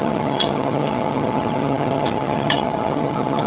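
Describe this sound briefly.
Sharp metallic clinks, about seven scattered irregularly, from a railway worker handling the iron screw coupling and its tightening handle on a locomotive's buffer beam. A steady machine hum with a constant tone runs underneath.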